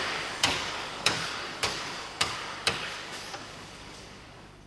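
A hammer striking a steel pin punch to drive a pin out of a steel part: about six sharp metallic blows roughly every half second, then a few lighter taps before it stops about four seconds in.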